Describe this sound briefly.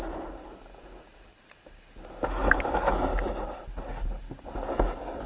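Water rushing and gurgling around a GoPro Hero 4 in its waterproof housing as it is dipped and held underwater, over a low rumble.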